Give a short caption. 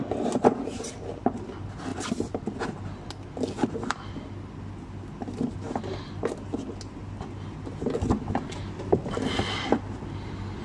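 A metal tool prying at a fastener in a car's plastic wheel-arch liner: scattered clicks, knocks and scrapes of metal on plastic, with a few short, higher-pitched squeaky scrapes, over a steady low hum.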